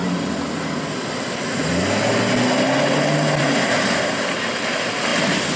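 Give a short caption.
Land Rover Defender 90 P300's turbocharged four-cylinder petrol engine pulling at low speed as the SUV wades through a deep muddy rut. Water and mud slosh and splash around the wheels. The engine note rises and falls a few times under throttle.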